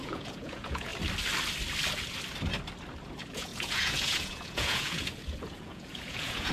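Wind buffeting the microphone over water slapping and splashing against the hull of a small open fishing boat, in short irregular rushes.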